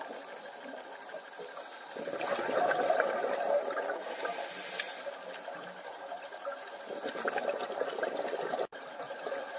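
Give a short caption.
A scuba diver's regulator breathing underwater, heard through the camera housing.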